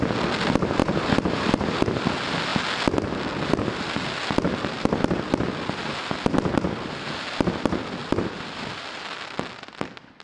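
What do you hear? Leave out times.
Maxsem MC301 30 mm, 300-shot fireworks cake firing in rapid succession: a dense stream of sharp bangs and pops from launches and aerial bursts.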